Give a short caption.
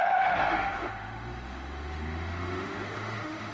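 Car doing donuts on asphalt, its engine revving up and down while the tyres screech in bursts.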